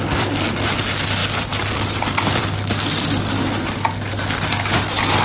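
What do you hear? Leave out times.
Plastic bubble wrap crinkling faintly as hands peel it off a gamepad, with many small crackles.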